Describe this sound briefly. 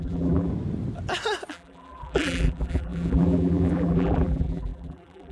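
Wind buffeting the microphone in a low rumble as the jumper swings on the rope, broken by a few short breathy laughs.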